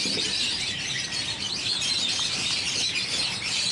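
Many caged birds chirping and chattering at once, a continuous dense twittering with no pauses.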